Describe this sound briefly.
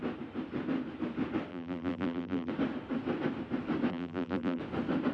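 Train of steel hopper wagons rolling past behind a saddle tank steam locomotive, the wheels clicking rapidly over the rail joints.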